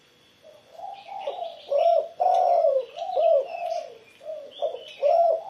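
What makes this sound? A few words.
dove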